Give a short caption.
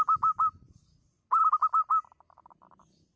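Zebra dove (perkutut) singing.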